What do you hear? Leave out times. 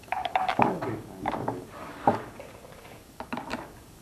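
Backgammon checkers knocking and clicking on the board as they are moved, in scattered sharp knocks.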